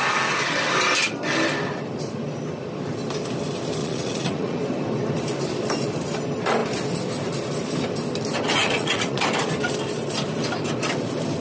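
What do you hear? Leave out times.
Stick (arc) welding on a steel air-compressor tank: a steady hiss, slowly growing louder, with scattered sharp clicks and knocks.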